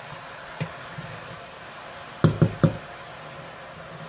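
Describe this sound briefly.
Wooden spatula stirring pork and pig ears in a stainless steel pot, knocking against the pot.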